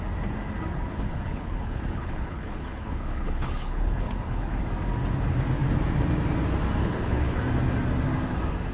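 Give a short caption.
Volvo FH500 truck's 13-litre inline-six diesel running under way, a steady low drone inside the cab that swells and eases now and then, with road noise.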